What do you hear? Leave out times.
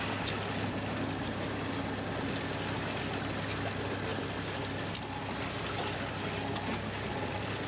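Boat motor running steadily under wind and water noise.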